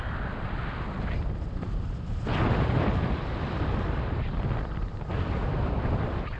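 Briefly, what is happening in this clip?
Wind rushing and buffeting over the camera microphone of a paraglider in flight, swelling louder in gusts a few times.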